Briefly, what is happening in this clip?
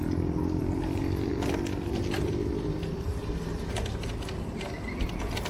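Street traffic heard from a moving bicycle.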